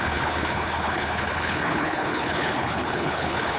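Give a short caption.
Komatsu PC120 hydraulic excavator's diesel engine running steadily under working load while it digs.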